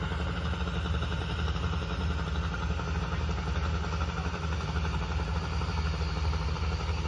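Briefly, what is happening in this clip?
Engines of rice-harvesting machines, a Yanmar combine harvester and a machine hauling rice sacks, running steadily with a low engine note.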